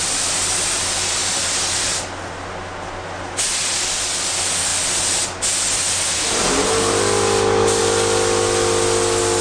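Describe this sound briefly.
Air spray gun hissing as primer is sprayed, cutting in and out in short bursts as the trigger is pulled and released.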